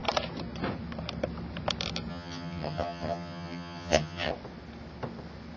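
Marker writing on a whiteboard: a run of short squeaks and taps, with one sharp click a little past halfway, over a steady low hum.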